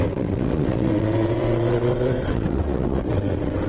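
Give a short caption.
2004 Suzuki GSX-R1000's inline-four engine heard from the saddle while riding.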